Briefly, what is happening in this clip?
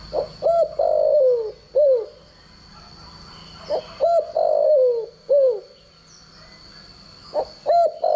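Captive decoy spotted dove cooing its standard call.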